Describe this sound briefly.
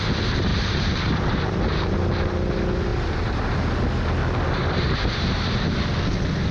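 A vehicle's engine running under way, its pitch rising and falling several times with the throttle, under heavy wind rushing over the microphone.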